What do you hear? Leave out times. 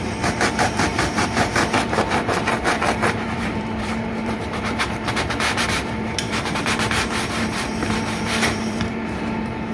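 Knife sawing back and forth through sesame-crusted bread rolls on a wooden cutting board.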